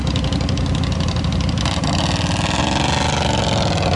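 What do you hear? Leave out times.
Polaris Sportsman 850 High Lifter ATV engine running at low revs as the quad wades through a muddy creek.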